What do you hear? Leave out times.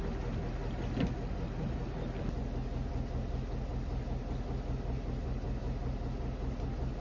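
Fishing boat's engine running steadily, a low even hum.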